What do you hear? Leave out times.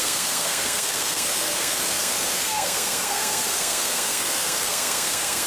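Rain falling steadily, a dense even wash of noise, with faint voices calling out a few times.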